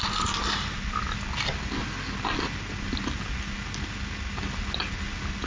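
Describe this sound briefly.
Close-miked biting and chewing of a crispy fried chicken empanada.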